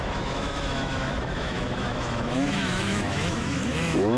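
Dirt bike engine heard on board, revving up and down with the throttle, its pitch climbing sharply near the end, over a steady rushing noise.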